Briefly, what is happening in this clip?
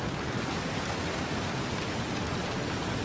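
Steady rain mixed with ocean wind and surf: an even, unbroken wash of noise, heaviest in the low range.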